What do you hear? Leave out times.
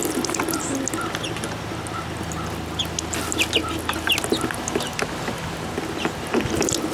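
Domestic hens clucking softly in short calls scattered throughout.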